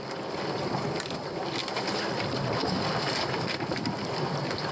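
Wind buffeting the microphone and sea water slopping around a small open boat, with a few scattered knocks and rattles as a crab pot is handled on the gunwale.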